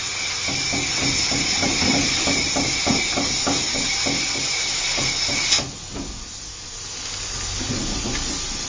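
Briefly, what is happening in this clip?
Spray foam gun hissing as it sprays closed-cell polyurethane foam onto roof decking, in a string of on-off bursts. Most are short pulls of the trigger.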